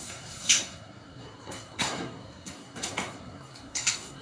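Spoon and fork clinking and scraping lightly on a plate and bowl as food is served: a few soft clinks spaced about a second apart, the sharpest about three-quarters of a second in.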